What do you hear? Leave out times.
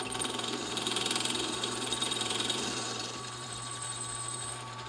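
Ryobi 10-inch benchtop drill press running with a steady motor hum, its bit cutting through a launch-wheel bracket.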